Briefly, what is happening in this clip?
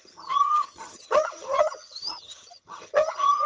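Hunting dogs yelping and whining excitedly at a burrow, baying at the agouti they have run to ground. Short yelps come in quick clusters, with a few barks among them.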